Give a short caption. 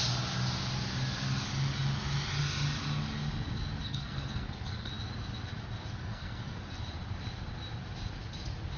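Dense, noisy passage of a progressive rock band's home recording: a thick wash of sound over held low notes that shift pitch a few times.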